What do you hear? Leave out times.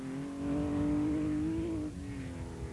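Porsche 911 rally car's engine at high revs.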